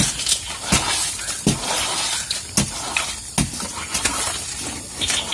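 Hydraulic bottle jack being pumped under a stuck truck's wheel: a sharp clack with a dull knock at each stroke of the handle, about one a second, over a steady background hiss.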